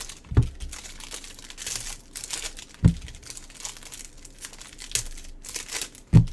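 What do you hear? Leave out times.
Foil trading-card packs being torn open and their wrappers crinkled, steady and continuous.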